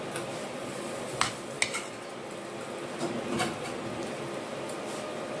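Metal spoon and fork clinking and scraping against a ceramic plate while eating, with a few sharp clinks, the clearest about one and one and a half seconds in.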